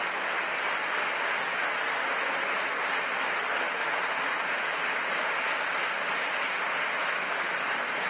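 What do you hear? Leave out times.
Long, steady applause from many deputies clapping on the benches of a parliament chamber.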